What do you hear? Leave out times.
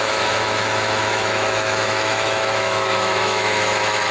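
Small unmanned crop-spraying helicopter flying low.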